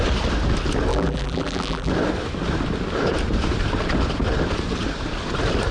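Mountain bike being ridden on a dirt trail: a continuous rumble from the tyres and frame, with many irregular rattles and knocks from the bike and wind buffeting the microphone.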